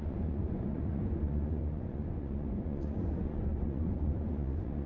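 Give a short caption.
Steady road and tyre noise with engine hum inside a car cruising on an expressway.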